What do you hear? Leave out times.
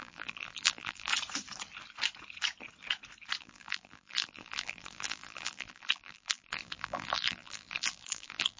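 Close-miked chewing and crunching of stretchy rainbow cheese topped with hard candy sprinkles: a dense run of crisp crackles.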